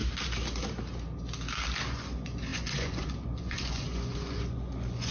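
Large kitchen knife sawing lengthwise through a whole pineapple, the tough rind and fibrous flesh crunching and crackling with each irregular stroke of the blade.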